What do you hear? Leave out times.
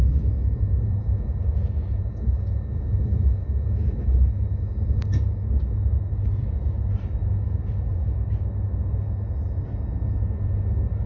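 Steady low rumble of a high-speed train running at speed, heard from inside the passenger car, with a few faint ticks.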